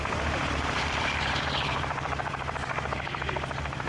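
Robinson R44 helicopter lifting off into a low hover, its two-blade main rotor chopping in a rapid, even beat over the steady hum of the engine and rotors.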